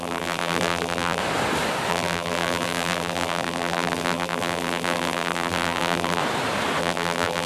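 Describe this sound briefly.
Rough sea surf: waves breaking and foam washing in, a continuous rush that swells and eases.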